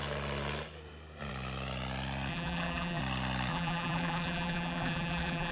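Two John Deere tractors' diesel engines pulling hard at full load against each other in a tug-of-war, a steady drone. The sound drops away briefly about half a second in, then comes back.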